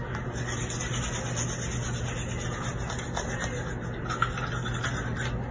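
Toothbrush bristles scrubbing on teeth, a faint rubbing sound, over a steady low hum.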